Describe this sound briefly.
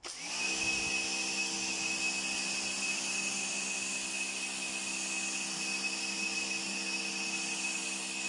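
Pressure washer running while its jet rinses snow foam off a car bonnet: a steady motor hum with a high whine and a hiss of spraying water.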